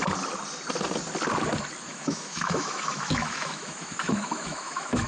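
A bamboo pole working a small wooden boat along a river, with irregular knocks against the hull and splashes of water about every half second to a second.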